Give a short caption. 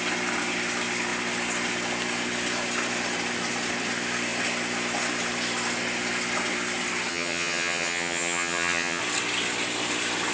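Steady rush of water splashing and flowing in a goldfish tank, over a steady electric pump hum.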